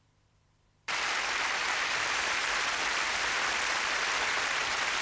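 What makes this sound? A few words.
crowd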